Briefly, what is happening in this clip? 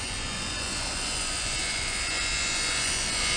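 Trailer sound-design drone: a steady hissing, buzzing noise that swells slowly.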